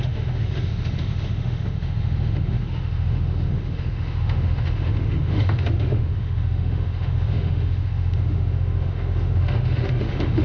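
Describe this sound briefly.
Engine of an earth-moving machine running steadily as it pushes dirt.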